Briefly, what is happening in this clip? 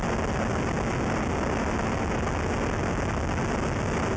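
Snowmobile engine running at a steady cruising speed, loud and close, over a constant rush of wind on the microphone.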